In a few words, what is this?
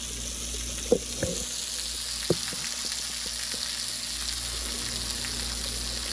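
garden hose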